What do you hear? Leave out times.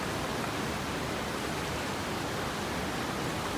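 Steady rush of river water, an even hiss with no breaks.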